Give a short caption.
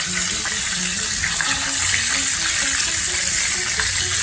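Battered chicken pieces deep-frying in hot oil: a steady sizzling hiss with many small crackles.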